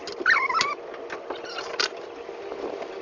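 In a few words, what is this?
kitten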